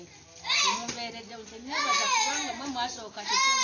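Children's high-pitched cries and shouts: a short rising call about a second in, a long falling one in the middle, and a short one near the end.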